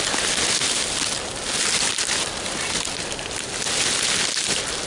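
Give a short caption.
Dry brush being cleared with a hatchet and bare hands.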